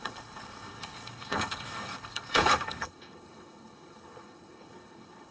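A wooden gate with a metal latch being pushed open about one and a half seconds in, then banging shut with a loud clack about a second later. The sound then cuts to a faint steady hum.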